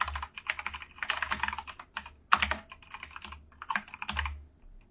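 Typing on a computer keyboard: a quick, uneven run of keystrokes entering a web address, stopping near the end.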